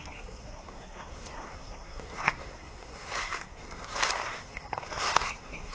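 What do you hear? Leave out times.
Footsteps through dry grass and reeds at the water's edge, with reed stems and leaves brushing and rustling as the walker pushes through.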